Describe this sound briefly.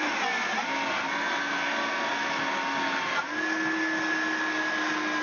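Vitamix high-speed blender blending chopped carrot, cucumber and walnuts into a thick dressing.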